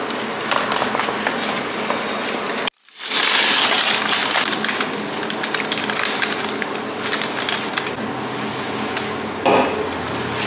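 Paper burger wrappers and napkins crinkling and being crumpled by hand, with small clicks and taps on the table. The sound drops out for a moment about two and a half seconds in, and the crinkling is loudest just after.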